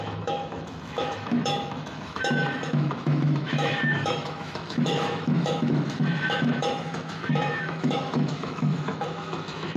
Morskoy Avenue, Lisiy Nos Village, Saint-Petersburg, Russia - Orthodox Xmas noise perfomance
Abandoned military building
Xmas party
Санкт-Петербург, Северо-Западный федеральный округ, Россия, 6 January